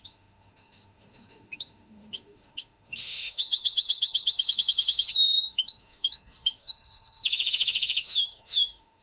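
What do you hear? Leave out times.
Goldfinch hybrid (mule) singing in several loud bursts of rapid trills and twittering.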